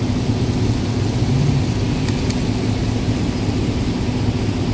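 Steady low rumble of road traffic, with the constant hum of running car engines. Two faint ticks a little over two seconds in.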